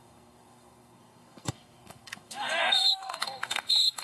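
A single sharp thud of a soccer ball being struck for a penalty kick a little before halfway, followed about a second later by men shouting and cheering as the winning penalty goes in.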